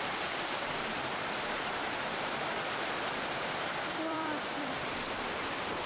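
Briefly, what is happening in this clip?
Fast mountain river rushing over rocks, a steady noise of running water.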